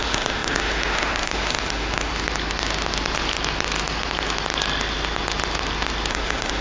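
Crackling static: sharp, irregular clicks several times a second over a steady low mains hum, the electrical noise of the sound system or recording.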